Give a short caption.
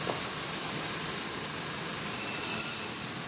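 Meat band saw running with a steady high-pitched whine while a slab of bone-in beef ribs is fed through the blade.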